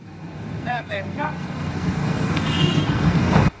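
Roadside traffic: vehicle engines running and a steady rumble of passing traffic that fades in at the start, with a faint voice about a second in. The sound cuts off suddenly just before the end.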